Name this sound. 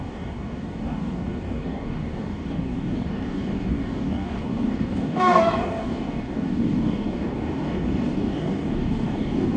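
passenger train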